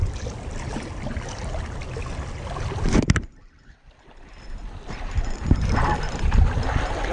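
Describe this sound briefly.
Wind buffeting the microphone of a camera worn on the body, over the wash of the sea against the rocks.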